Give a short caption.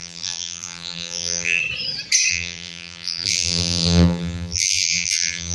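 A flock of small cage finches, Gouldian finches among them, chirping constantly in quick high calls.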